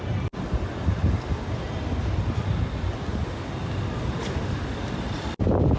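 Steady low vehicle rumble with wind noise on the microphone, changing abruptly about half a second in and again near the end, where louder, uneven bursts of sound begin.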